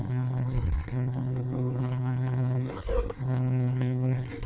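Motor vehicle sound: a loud, steady low hum that breaks off briefly about a second in, again about three seconds in, and near the end.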